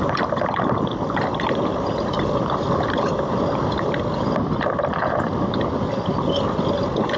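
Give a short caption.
Riding noise from a Citi Bike on the move: a steady rush of wind over the camera microphone, with frequent rattles and knocks from the bike running over the pavement.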